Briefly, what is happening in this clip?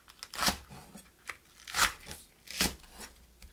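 Knife chopping on a wooden cutting board: a long series of separate, irregular strikes, with short pauses between runs.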